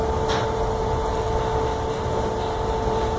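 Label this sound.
hum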